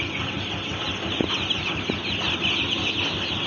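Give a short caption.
A large flock of young chicks peeping continuously, a dense high-pitched chorus.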